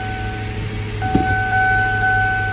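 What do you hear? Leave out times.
2002 Ford Thunderbird's 3.9-litre V8 idling steadily, heard close up from under the open hood for most of the time.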